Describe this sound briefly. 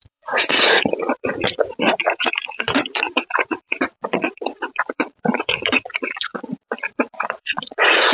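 Close-miked mouth sounds of chewing a mouthful of dal and rice: a steady run of short wet smacks and clicks.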